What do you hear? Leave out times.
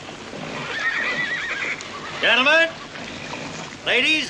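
Horses whinnying several times over the murmur of a gathered crowd.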